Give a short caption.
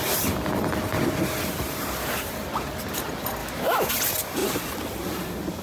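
Handling noise of a double bass in a padded soft case being carried and loaded into a car: fabric rustling and the case rubbing and scraping.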